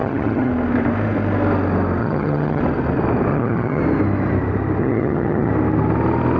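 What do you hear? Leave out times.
A motor vehicle's engine running under way, its note rising and falling again and again.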